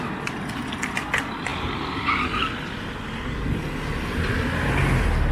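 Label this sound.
car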